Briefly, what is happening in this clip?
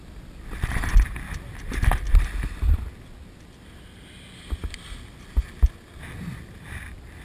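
Rough rumble and scraping of movement over snow, picked up by a body-worn action camera.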